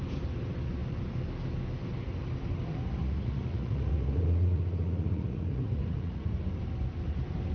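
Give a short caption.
Interior of a New Flyer D35LFR diesel transit bus under way: the engine and drivetrain run under a steady low rumble, their pitch climbing and falling again several times as the bus speeds up and eases off.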